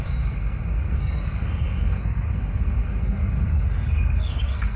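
Outdoor background: a steady low rumble, with small birds chirping now and then and one sharp click just after the start.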